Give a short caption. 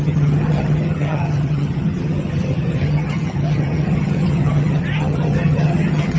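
Several people talking in snatches over a steady low rumble.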